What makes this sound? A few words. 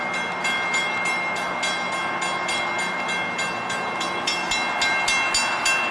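crossing bell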